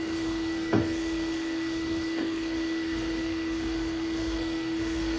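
Shop vacuum running steadily with a constant hum, drawing dust through the hose of a long hand sanding block. There is one short knock about a second in.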